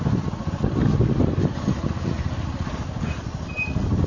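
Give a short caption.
Motorcycle riding along a road: engine and road noise with wind rumbling on the microphone, rising and falling with no pauses.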